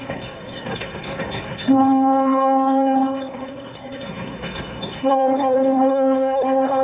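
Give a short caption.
Wilmington & Western No. 58's steam whistle sounding the grade-crossing signal, long, long, short, long, each blast one steady note. A crossing bell rings rapidly between and around the blasts.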